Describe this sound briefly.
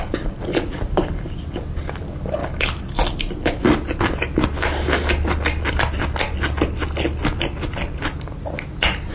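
Close-miked chewing of sausage, with wet mouth clicks and lip smacks.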